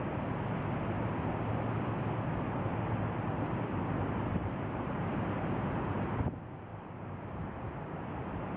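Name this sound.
steam whistle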